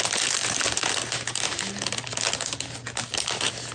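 Packaging of a pack of felt stickers crinkling and rustling in the hands as it is opened, in irregular bursts of crackle, busiest in the first second or so and again past the middle.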